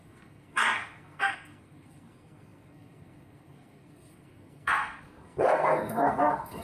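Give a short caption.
Dogs barking in play, a French bulldog and a Staffordshire bull terrier teasing each other.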